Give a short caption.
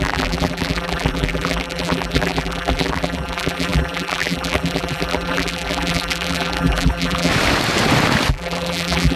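Heavy rain falling: a loud, steady, dense hiss with many separate drop hits heard through it.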